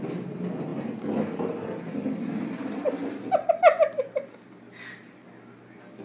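A person giggling: a quick run of short, falling 'ha' notes about three and a half seconds in, after a low muffled background murmur.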